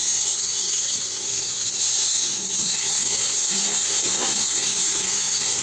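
Onions and tomatoes sizzling in hot oil in a kadhai, with a steady hiss, while a metal spatula scrapes and clatters against the pan as they are stirred.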